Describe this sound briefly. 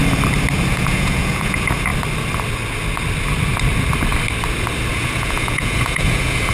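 Motorcycle engine running under way, with frequent sharp clicks and taps.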